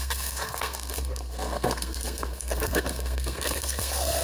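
Clear plastic cover film on a rolled diamond-painting canvas crinkling and crackling as the canvas is unrolled and handled, with one sharp click about a second in.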